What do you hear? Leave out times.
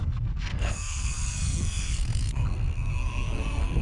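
Fishing reel drag whining and buzzing as a hooked fish runs line off the spool, the high wavering whine breaking off and restarting a few times. Wind rumble on the microphone underneath.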